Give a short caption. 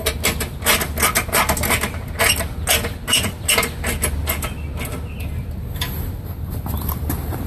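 Small metal parts of a pedal tractor being handled during reassembly: irregular clusters of light clicks, taps and rattles from the drive chain and metal fittings, with short pauses between.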